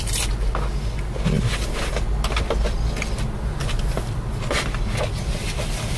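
Close-up eating sounds: chewing a mouthful of lettuce salad, with small crunches and mouth clicks scattered throughout, over a low steady hum.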